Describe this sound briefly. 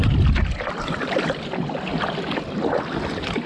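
Kayak paddling: the paddle blades dip and splash in the water stroke after stroke.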